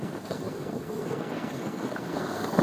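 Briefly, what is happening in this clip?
Snowboards sliding and scraping over packed, chopped-up snow, with wind buffeting the microphone.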